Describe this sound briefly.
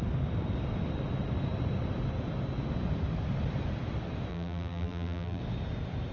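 BMW K1200GT inline-four motorcycle cruising on a wet road: steady engine hum with wind and tyre noise, and a faint high whine above it.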